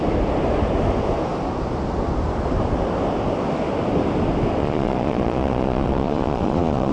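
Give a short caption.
Ocean surf breaking and washing up a sandy beach, a steady rushing wash that swells and eases slowly.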